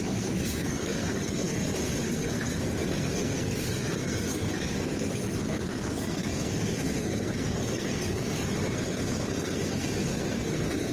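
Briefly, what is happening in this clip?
Freight train of boxcars passing close by at speed: a steady, loud rumble of steel wheels rolling over the rails.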